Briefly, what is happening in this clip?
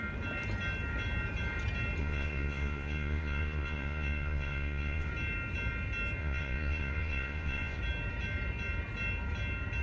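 Railroad crossing warning bell ringing over and over without a break, over the low rumble of a BNSF diesel locomotive idling.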